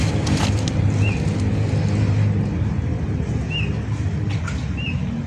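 Low engine rumble of a motor vehicle dying away, with a small bird giving short, high chirps about four times.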